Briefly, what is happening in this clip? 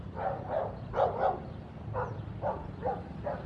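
A dog barking repeatedly, about ten short barks at an uneven pace, over the steady low rumble of a Boeing 737-800's engines idling.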